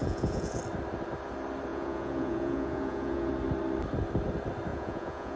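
Zero Breeze portable air conditioner running: a steady whirr of fan and compressor with a low hum. A faint high chime fades out in the first second.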